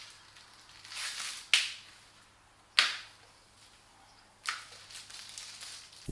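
Hand-handling noise: a soft rustle, then three sharp snaps a second or more apart, and a dull thump near the end, as small parts and their packaging are handled.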